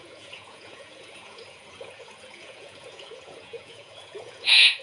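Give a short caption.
Underwater ambience.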